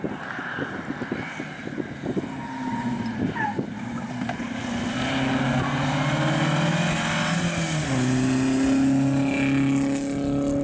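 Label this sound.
rally car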